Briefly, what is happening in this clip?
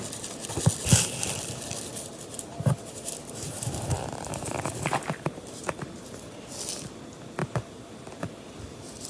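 Rainbow sprinkles rattling and pattering as they are shaken out of a plastic jar onto glazed donuts, in several short bursts with scattered small clicks between.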